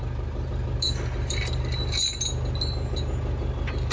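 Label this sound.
engine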